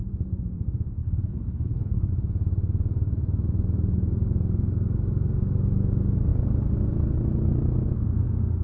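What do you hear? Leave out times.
Yamaha Scorpio's 225 cc single-cylinder four-stroke engine running while under way, heard from the saddle. Its note rises and falls several times with the throttle, over a steady road rumble.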